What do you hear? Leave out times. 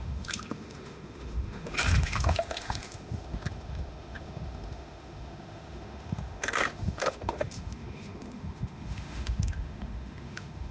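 Small toy cars splashing into water several times, with trickling and dripping water between the splashes.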